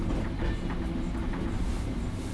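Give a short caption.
Passenger train coach rolling along the track, heard from inside the last carriage.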